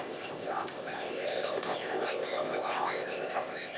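Background chatter of several diners talking at once, with a few brief light clicks in the first second and a half.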